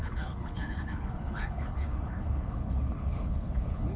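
Steady low rumble of wind buffeting the microphone, with faint voices of people calling out now and then.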